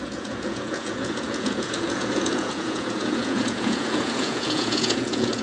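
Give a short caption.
Model railway locomotive's small electric motor whirring steadily as it hauls a short train of wagons, with fast light clicking from the wheels running over the track and rail joints.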